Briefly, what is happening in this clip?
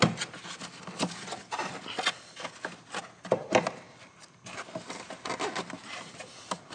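Hard plastic air filter housing being pushed and worked into its seat in a car's engine bay: irregular knocks and clicks of plastic against plastic and metal, with rubbing in between.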